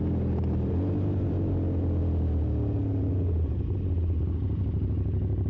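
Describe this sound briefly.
Aprilia RS 660's parallel-twin engine through an SC Project CR-T exhaust, heard on board.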